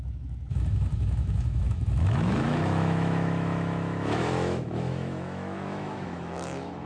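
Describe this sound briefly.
Drag racing car idling.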